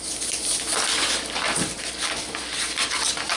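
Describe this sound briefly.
Sheets of paper rustling and sliding under a hand, with irregular soft scrapes and taps.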